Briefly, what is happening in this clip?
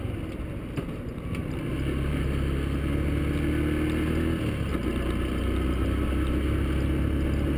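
Yamaha XTZ125 motorcycle's single-cylinder four-stroke engine running under way, its pitch rising and falling with the throttle.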